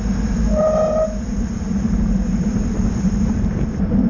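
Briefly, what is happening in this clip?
Steady rumble of road and wind noise picked up by a camera mounted on a racing bicycle riding in a bunch of road cyclists.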